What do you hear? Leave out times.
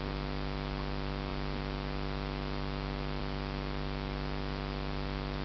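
Steady electrical hum made of several fixed tones over a hiss, unchanging throughout, with a few faint short sounds late on.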